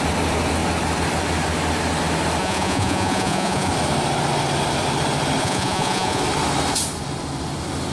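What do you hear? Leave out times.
Diesel tractor-trailer engines climbing a mountain grade: a steady low engine drone.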